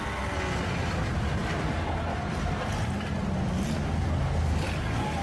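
Steady street rumble of car engines and traffic, with a low continuous roar under it.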